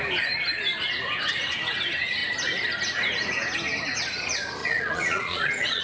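White-rumped shamas and other contest birds singing at once: a dense chorus of overlapping whistles, chirps and trills, with one long even trill held through the first half.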